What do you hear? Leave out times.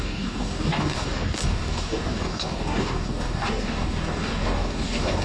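Steady low rumble of wind on the microphone and water against a small boat drifting at sea.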